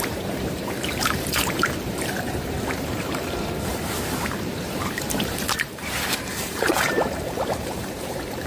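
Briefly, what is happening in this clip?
Shallow water sloshing and trickling, with scattered small splashes.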